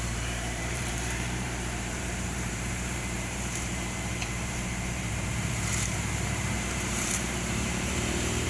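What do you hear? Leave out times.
Heavy diesel engines of an asphalt paver and a dump truck running steadily at work.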